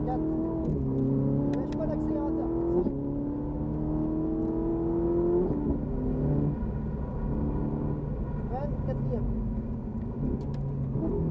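Ferrari 458 Italia's V8 engine heard from inside the cabin under hard acceleration. Its pitch climbs steadily, broken by upshifts about a half and two and a half seconds in, then drops away about five and a half seconds in as the car slows for the next corner.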